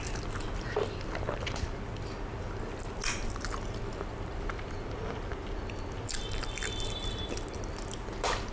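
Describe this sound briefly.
Close-miked chewing of a mouthful of rice and hilsa fish eaten by hand, with many short wet smacks and clicks of lips and tongue.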